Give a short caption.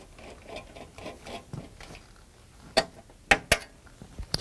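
Quarter-inch nut driver backing out the screws of a dishwasher's metal access panel: faint light ticking and scraping.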